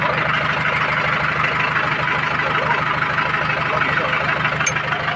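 Mahindra 585 tractor's four-cylinder diesel engine running steadily with an even, fast pulse.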